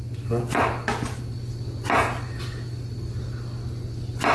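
Chef's knife slicing strawberries on a wooden cutting board: four sharp knocks of the blade hitting the board at uneven intervals, over a steady low hum.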